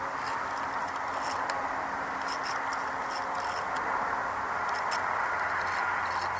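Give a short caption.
Fishing reel being cranked to wind in line, with faint irregular clicks over a steady hiss.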